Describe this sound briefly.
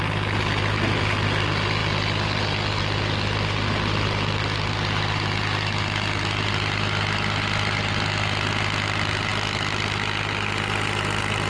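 Diesel engine of a Komatsu PC210LC excavator running steadily under load as it drives a rotary screening bucket sifting soil: an even, unbroken hum with a strong low drone.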